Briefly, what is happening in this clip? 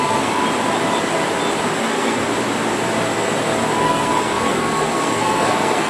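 205-series KRL commuter electric train rolling slowly past the platform: a steady rumble of wheels and running gear, with faint high whining tones that come and go.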